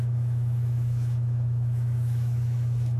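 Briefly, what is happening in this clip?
Steady low electrical hum, a single unchanging tone with nothing else distinct over it.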